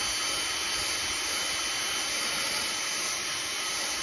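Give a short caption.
Cordless drill spinning a wire wheel brush against a rusty sheet-steel car floor pan, scouring off surface rust.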